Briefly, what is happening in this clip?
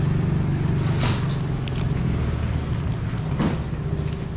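Steady low motor hum throughout, with scattered short knocks and scrapes as cardboard boxes are lifted off a truck bed and set down.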